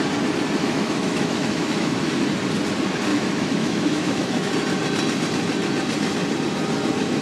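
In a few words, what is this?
powered parachute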